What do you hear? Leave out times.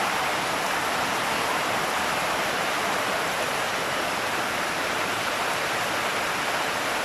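Heavy rain falling on corrugated tin roofs and waterlogged ground, a steady, even hiss.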